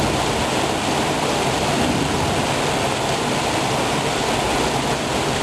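Small waterfall pouring over rock into a pool: a steady rush of falling water.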